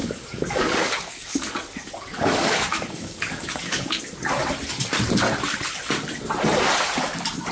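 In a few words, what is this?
wading footsteps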